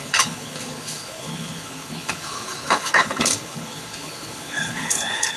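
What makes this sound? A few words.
metal clinks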